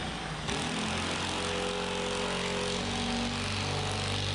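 Cordless drill running under load, driving a lag bolt into a wooden ceiling joist in one continuous run; the motor note drops lower after about three seconds as the bolt bites deeper.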